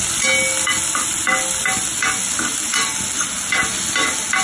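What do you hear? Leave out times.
Chopped onion, green chilli and tomato sizzling in oil on a tawa, with a metal spatula scraping and clicking against the pan as the mixture is stirred.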